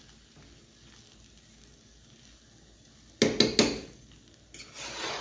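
A metal fork clinking and scraping against a metal saucepan as it stirs thick cooked quinoa and pumpkin. A few sharp clinks come just past halfway, then a short stretch of scraping and stirring near the end.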